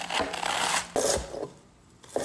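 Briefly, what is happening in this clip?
Romaine lettuce being cut with a knife and washed: crisp cuts through the leaves.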